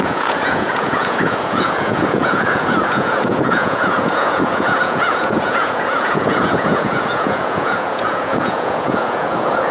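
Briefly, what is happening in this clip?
A large flock of birds calling at once, many overlapping honking calls in a steady chatter.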